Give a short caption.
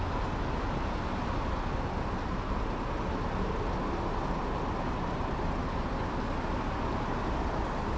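Steady city street traffic: cars and other motor vehicles running past.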